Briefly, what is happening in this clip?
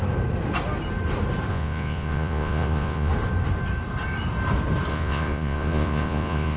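Freight train of pipe-loaded flatcars rolling past: a steady heavy rumble of steel wheels on rail with scattered clicks and clanks, and two steady high tones above it.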